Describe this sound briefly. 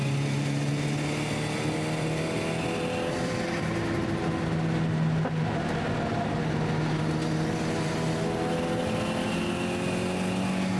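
Nissan Gazelle's turbocharged CA20DET four-cylinder engine driven hard on track, heard from inside the cabin.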